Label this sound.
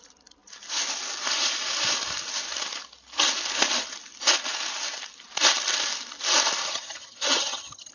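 footsteps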